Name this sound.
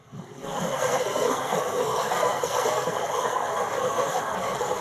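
vehicle wind noise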